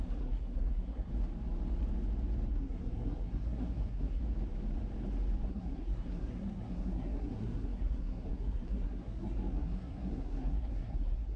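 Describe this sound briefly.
Car driving, heard from inside the vehicle: a steady low rumble of engine and road noise, with a faint engine hum that slowly rises and falls.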